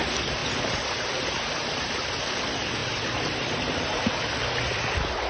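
Shallow creek water running over rocks: a faint, steady rush.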